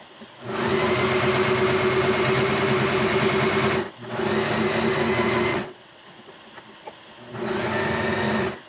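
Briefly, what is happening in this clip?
Electric sewing machine running faintly in six separate spurts, zigzag-stitching along the edge of a layered fleece-and-flannel hammock.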